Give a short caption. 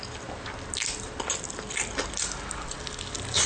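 Close-up eating sounds of fried chicken: biting and chewing, with scattered short, sharp crunches.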